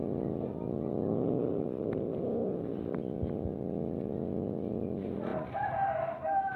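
Domestic cat growling in a low, continuous rumble, then about five and a half seconds in breaking into two short, higher-pitched yowls: the cat objecting to being stroked.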